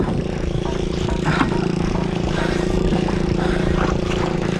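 A boat engine running at a steady drone, with faint small clicks from a conventional jigging reel being cranked.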